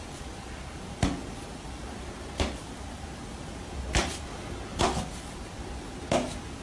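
Five sharp, isolated clicks spaced about one to one and a half seconds apart, heard as a finger boops a standing cat's nose, over faint room noise.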